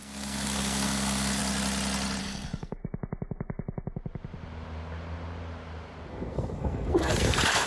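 Maule M6 light aircraft's piston engine and propeller running steadily, then dropping to a slow idle with a fast, even beat about two and a half seconds in. Near the end, water splashing and churning takes over.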